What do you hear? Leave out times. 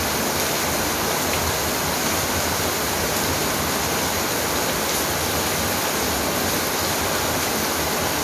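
Steady rain falling, an even unbroken hiss, with a faint tick from a drop now and then.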